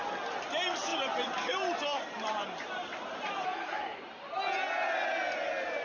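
Football crowd in a stadium stand: nearby fans shouting over a general roar, then, after a brief lull about two-thirds of the way in, many voices holding a long sung chant together.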